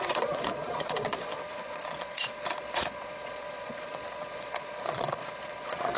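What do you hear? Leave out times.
Scattered clicks, knocks and light rattles of a Kenwood head unit and its plastic dash trim being pushed and fastened into the dash of a 1998 Jeep Wrangler TJ, over a faint steady hum.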